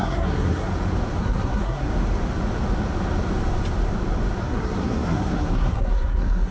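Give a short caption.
Steady rumble of a car being driven on city roads: tyre and engine noise.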